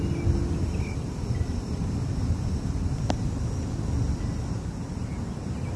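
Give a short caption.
Steady high-pitched chorus of insects such as crickets, over a low, even outdoor rumble.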